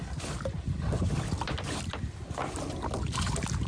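Boat engine idling low and steady, with a few faint light knocks.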